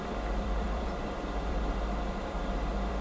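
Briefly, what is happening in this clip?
Steady low hum with a faint even hiss of background noise, with no other sound standing out.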